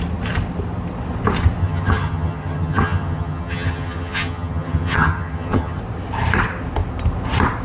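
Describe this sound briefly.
Kitchen knife chopping food on a cutting board.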